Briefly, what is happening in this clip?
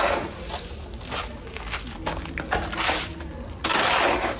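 Rough scraping and crunching strokes of gravelly concrete mix being worked by hand, in irregular bursts.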